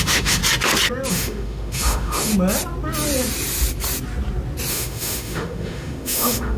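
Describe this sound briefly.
Wooden axe handle being sanded by hand.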